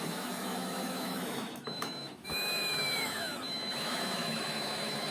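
Cordless drill running into plywood, its motor pitch sagging and recovering under load. It stops briefly about one and a half seconds in with a click, runs again, and cuts off near the end.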